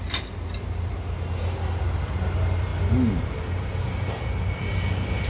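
Steady low background rumble. A brief hum of a voice comes at the start and a faint murmur about two and a half seconds in.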